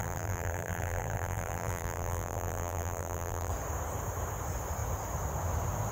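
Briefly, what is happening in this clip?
Steady high-pitched chorus of crickets, with a soft low background rumble.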